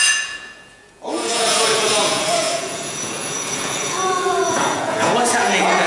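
Metal tube pressed against dry ice, squealing with a high ringing note rich in overtones that fades out within about a second: the metal vibrates as the subliming carbon dioxide gas pushes it off the ice. Children's chatter follows.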